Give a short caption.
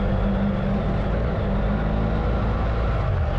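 Adventure motorcycle engine running steadily while riding a dirt road, with wind noise on the microphone. The engine note dips briefly and picks up again a few times as the throttle eases and opens.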